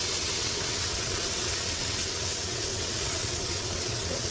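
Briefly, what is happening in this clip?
Silver (coho) salmon fillet frying in a hot pan, a steady sizzle.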